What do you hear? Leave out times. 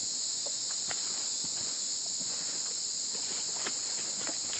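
Steady, high-pitched rainforest insect chorus running throughout, with hikers' irregular footsteps on the leaf-litter trail.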